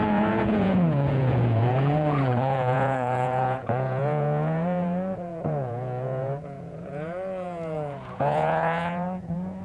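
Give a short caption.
Group N Vauxhall Astra GSi rally car's four-cylinder engine revving hard at speed, the note climbing and dropping again and again through gear changes.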